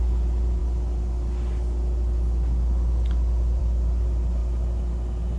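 Steady low mechanical hum: a deep, even rumble with a faint constant tone above it.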